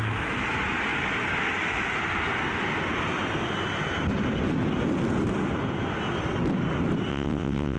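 The Shockwave jet truck's three jet engines running with afterburner flames, heard across the airfield as a loud, steady rushing noise that grows deeper about four seconds in.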